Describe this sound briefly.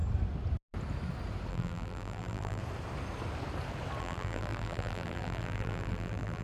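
Road traffic noise from a slow queue of cars and trucks, engines running with a steady low drone.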